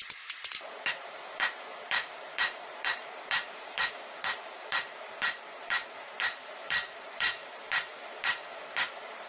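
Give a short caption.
Hammer striking hot rebar on an anvil, drawing out a taper.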